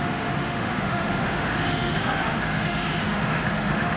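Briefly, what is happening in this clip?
Fire engine idling under many people's voices talking at once, in a steady, busy mix.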